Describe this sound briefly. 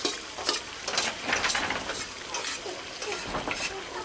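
Chicken pieces sizzling as they fry down in spices in an aluminium pot, stirred and scraped with a metal spatula, giving repeated clinks and scrapes.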